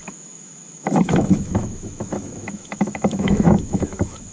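Irregular knocks and rattles of fishing gear being handled in a plastic kayak, in two bunches starting about a second in and again around three and a half seconds, over a thin steady high insect drone.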